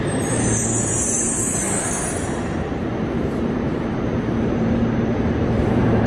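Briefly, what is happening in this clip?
Yokohama Municipal Subway Blue Line 3000-series train in an underground station.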